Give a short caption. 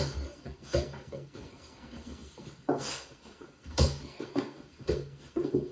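Irregular knocks, taps and clicks of a white vanity cabinet door and cabinet box being handled and worked on by hand, with a few dull low thuds among them.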